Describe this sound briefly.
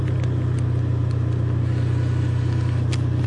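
A steady low mechanical hum that holds constant throughout, with scattered faint clicks over it.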